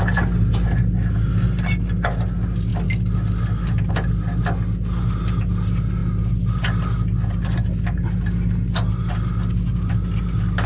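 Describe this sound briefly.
Heavy diesel truck engine running steadily, with scattered metallic clinks and knocks over it.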